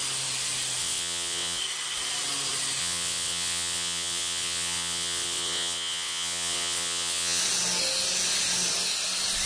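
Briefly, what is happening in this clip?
Angle grinder with an abrasive disc grinding the steel of a chisel clamped in a vice: a steady, loud, high-pitched grinding noise with a few sudden shifts in tone.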